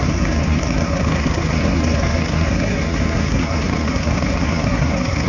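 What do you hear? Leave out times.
An engine running steadily at a constant speed, without revving.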